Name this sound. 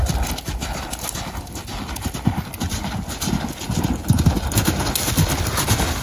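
horse hooves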